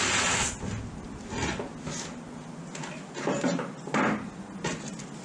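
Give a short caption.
Electric sabre saw (jigsaw) cutting plywood.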